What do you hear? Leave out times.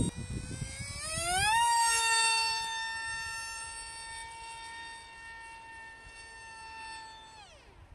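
Electric motor and propeller of a 3D-printed RC delta-wing plane whining in flight.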